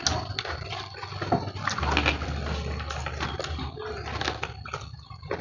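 Close-up eating sounds: chewing and slurping of fried instant noodles, with irregular small clicks of forks against the food and banana leaf.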